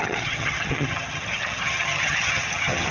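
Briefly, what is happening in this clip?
Sliced onions and cumin seeds sizzling softly in hot oil in a steel pot, with a wooden spoon stirring them and knocking against the pot a few times.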